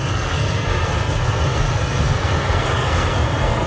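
Jet engines of an AirAsia Airbus A320 on its landing roll: a steady rumble and rush of noise.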